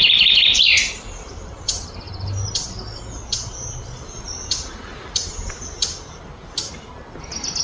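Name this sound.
bird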